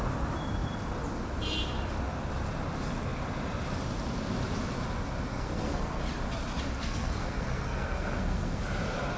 Baisha, Hainan, China - Guanyua junction on a Saturday morning
Guanyua junction on a Saturday morning. Busses criss-crossing the county–and island–interchange on the side of the street here. Recorded on a Sony PCM-M10 with build-in microphones.